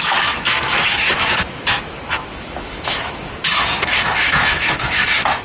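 Hand socket ratchet clicking in quick back-and-forth strokes as the caster wheels' mounting nuts are snugged down on the dolly's steel frame. It comes in two spells, one at the start and another from just under three and a half seconds in, with a lull between.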